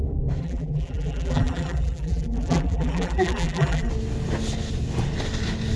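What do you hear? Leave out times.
A few brief rustles and knocks from a handheld phone being moved and handled.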